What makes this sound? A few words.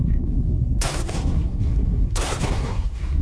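pistol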